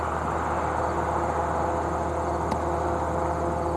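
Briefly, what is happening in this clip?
Double-stack intermodal freight train rolling away on jointless track, a steady low rumble of steel wheels on rail with a constant deep hum underneath. Insects keep up a faint high drone throughout.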